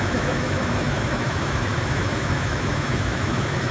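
Steady drone of factory machinery and ventilation: a constant, even noise with a low hum underneath and no distinct knocks or changes.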